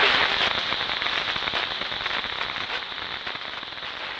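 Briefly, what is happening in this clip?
Crackling, hissing noise full of small clicks, like rain or old-record static, closing out a rock track and fading steadily away to silence.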